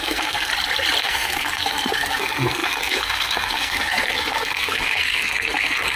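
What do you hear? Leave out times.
Hands groping and sloshing in shallow muddy water while feeling under a bank for fish by hand: a continuous watery splashing and gurgling with many small irregular splashes.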